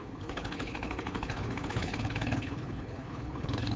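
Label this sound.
tractor engine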